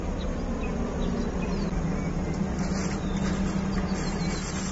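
Steady high-pitched insect chorus, growing louder from about two seconds in, over a low steady hum.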